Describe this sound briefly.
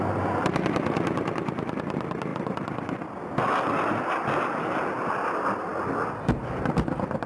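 Several bursts of rapid automatic gunfire from a military helicopter over the steady noise of its rotor and engine.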